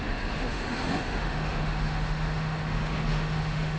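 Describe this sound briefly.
Diesel locomotive engine running with a steady low hum, slightly rising and falling in pitch, over the general rumble of a freight train in a rail yard.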